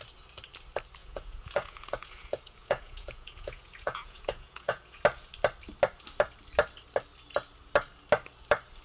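A run of sharp knocks, uneven at first, then settling into a steady beat of about two to three a second from about four seconds in.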